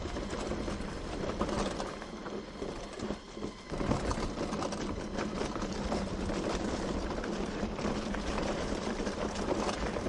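Mountain bike rolling down a dirt singletrack: tyres on dirt and a continuous rattle of the bike over bumps, with a short quieter moment about three and a half seconds in.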